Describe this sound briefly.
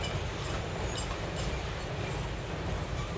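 Freight cars of a manifest train rolling across a girder railroad bridge: a steady low rumble of wheels and cars, with a few sharp metallic clacks scattered through it.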